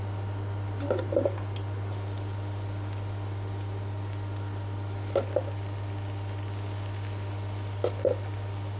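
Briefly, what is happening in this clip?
Protein-pancake batter poured from a wooden cup into a nonstick mini-pancake pan.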